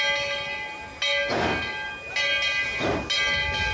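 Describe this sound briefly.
Tweetsie Railroad No. 12, a coal-fired 1917 Baldwin 4-6-0 narrow-gauge steam locomotive, pulling away with its train.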